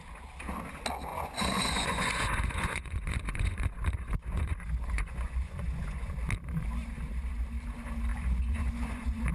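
Water rushing and splashing past the hull of a Weta trimaran under sail, with wind buffeting the microphone. A louder burst of spray comes about one and a half seconds in, and a few sharp knocks are heard.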